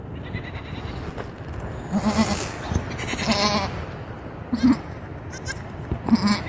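Goats calling: a nanny goat and her newborn kid. There are about four short, low calls, and near the middle two longer bleats with a quaver in the pitch.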